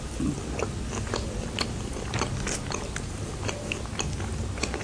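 Close-miked chewing of a piece of meat chop that she calls tough and rubbery: quiet mouth sounds with scattered small clicks.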